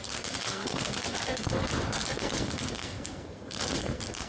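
Firecrackers going off in rapid, dense succession, a long run of sharp cracks with a brief lull about three seconds in.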